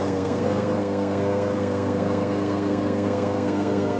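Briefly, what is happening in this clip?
Walk-behind rotary lawn mower's single-cylinder engine.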